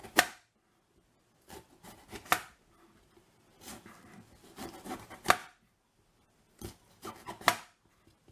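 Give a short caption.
Kitchen knife cutting into green bell peppers on a cutting board, coring out the stems and seeds: irregular crunches of the blade through the pepper flesh and knocks against the board, with a few louder knocks.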